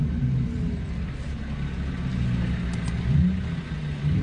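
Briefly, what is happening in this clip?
Off-road 4x4's engine, heard from inside the cab, revving up and dropping back again several times as it is driven slowly over a rough dirt track.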